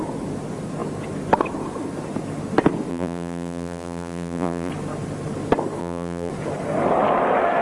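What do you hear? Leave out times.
Tennis ball struck by rackets in rallies.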